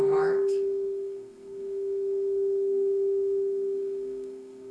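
Crystal singing bowl ringing with a steady pure tone over a fainter lower one, its loudness slowly swelling and fading twice.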